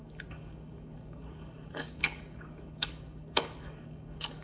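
Close-up mouth sounds of biting and gnawing kernels off a corn cob: a few sharp, wet clicks and crunches, five of them in the second half, starting about two seconds in.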